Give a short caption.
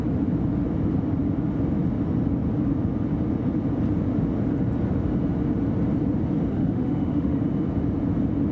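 Steady cabin noise inside an Airbus A320 on approach, heard from a window seat beside the wing engine: the jet engine's low hum and the rush of airflow over the fuselage, with a faint steady whine above it.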